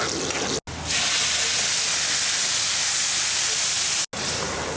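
Onions frying in oil in an aluminium pan on a gas burner. About a second in, a loud, steady sizzling hiss begins and lasts about three seconds while the pan throws up steam, as the frying pan's contents meet wet ingredients. It drops back to softer frying sizzle near the end.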